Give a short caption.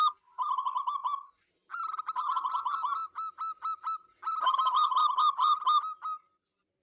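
Zebra dove (perkutut) calling in phrases of rapid, stuttering cooing notes. The phrases are repeated about a dozen times with short pauses between them.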